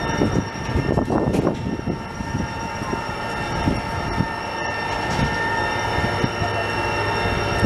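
Lifeboat davit winch running as it handles a cruise ship's tender on its cables: a steady high whine made of several tones over a low, uneven rumble.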